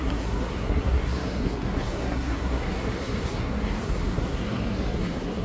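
Steady street traffic rumble, an even low drone of passing vehicles without sharp events.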